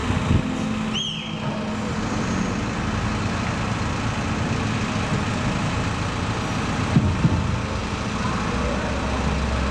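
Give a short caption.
Mobile crane's engine running steadily while it holds a long timber roof beam in the air.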